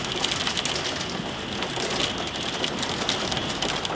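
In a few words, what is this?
rain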